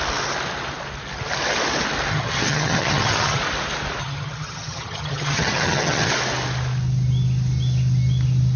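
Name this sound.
lake waves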